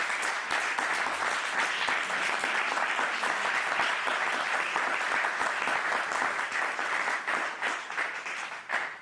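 Audience applauding: dense, steady clapping that thins out and stops near the end.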